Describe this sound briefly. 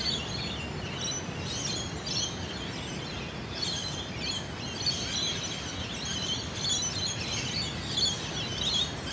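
Ocean surf washing onto a beach, a steady roar of waves that swells and eases.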